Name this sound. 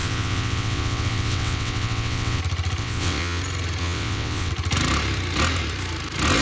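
motorcycle exhaust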